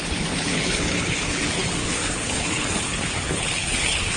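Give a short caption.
Steady outdoor background noise, an even hiss and low rumble, with a faint click or two.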